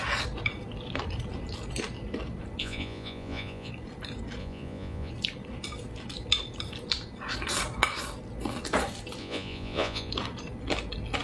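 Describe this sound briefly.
Close-up eating sounds: wooden chopsticks clicking against a bowl of saucy braised squid.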